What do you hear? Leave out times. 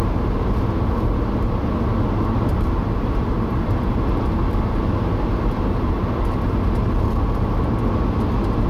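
Steady road and engine noise inside a car cruising at about 50 mph, a constant low rumble with no change in speed or pitch.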